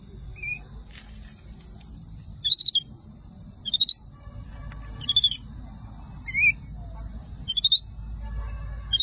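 Baby capuchin monkey giving short, high-pitched chirping calls, about half a dozen, roughly one a second.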